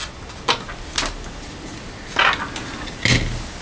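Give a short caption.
A scattering of light clicks and taps as a circuit board and small parts are handled on a wooden workbench.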